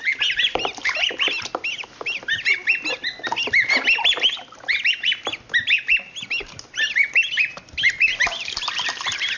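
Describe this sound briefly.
Several two-week-old goslings peeping constantly, a rapid chorus of high, short calls, with splashing as they paddle in a plastic tub of shallow water.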